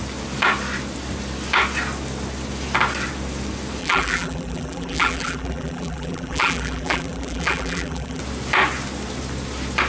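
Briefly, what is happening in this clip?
Kitchen knife slicing a zucchini into rounds on a wooden countertop.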